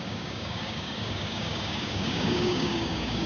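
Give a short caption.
Diesel fire engine driving past at low speed, its low engine rumble swelling as it nears and fading as it moves off.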